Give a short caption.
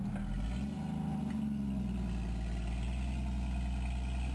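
Jeep engine running under varying throttle.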